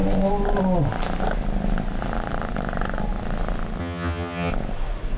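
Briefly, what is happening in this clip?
Close-up of a Siberian cat purring steadily.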